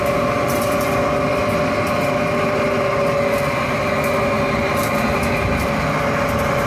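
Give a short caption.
Steam boiler plant machinery running.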